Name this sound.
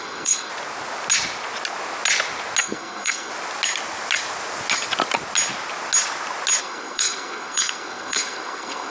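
hammer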